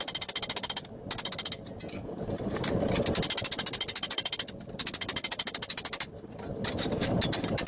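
Hand hammer beating a steel gauntlet plate over a steel stake in quick runs of about ten blows a second, sinking the plate's waist into an hourglass shape. Several short pauses break the runs as the plate is repositioned.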